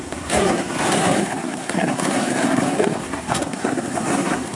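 Plastic ball-pit balls clattering and rustling against each other as a child digs through them with her arms, a dense run of small hollow clicks. A steady low hum sits underneath and stops about four and a half seconds in.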